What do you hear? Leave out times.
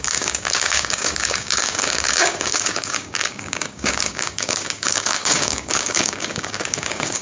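Small clear polythene bag crinkling in the fingers as it is worked open, a run of irregular crackles.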